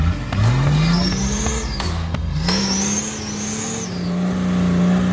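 Off-road SUV's engine revving hard as it drives into a deep mud bog. The revs climb twice in quick succession, then hold steady and high from about four seconds in, as the wheels churn through the mud.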